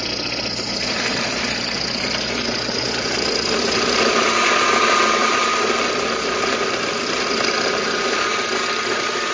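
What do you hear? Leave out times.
Electric grain mill running steadily as it grinds dry grain.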